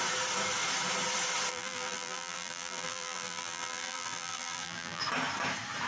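Green Arabica coffee beans being charged into a coffee roaster: a steady rushing rattle of beans pouring into the drum that stops suddenly about four and a half seconds in, followed by a few sharp knocks over the roaster's running noise.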